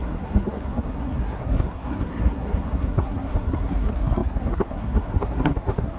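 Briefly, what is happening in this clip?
Wind buffeting the microphone over the road noise of a moving vehicle.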